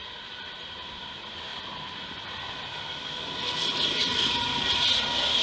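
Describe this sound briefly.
Long Union Pacific freight train of covered hopper cars rolling past with steady wheel and rail noise.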